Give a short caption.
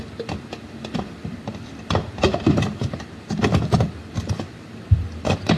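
Glass jar of blended icy slush being tipped and shaken out over a cup.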